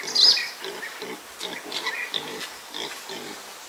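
Piglets squealing and grunting: two loud, high squeals at the start, then fainter squeals and low grunts.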